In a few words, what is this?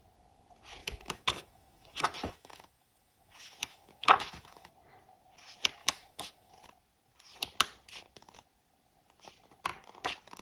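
book pages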